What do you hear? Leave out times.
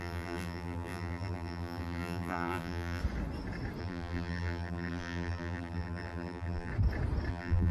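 Crickets chirping steadily in a high, even pulse.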